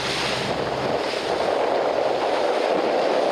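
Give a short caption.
Wind buffeting the microphone over a steady wash of waves on open sea, rising and falling in gusts.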